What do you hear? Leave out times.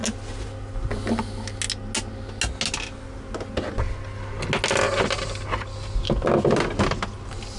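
Hand screwdriver work on a portable cooler's plastic handles and fittings: scattered clicks, taps and light rattles as the screws come out and the plastic parts are pulled off and handled.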